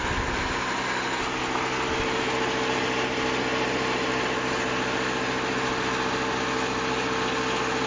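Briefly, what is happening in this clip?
Woodworking machine running steadily while its cutter works through a wooden board pushed by hand across the table.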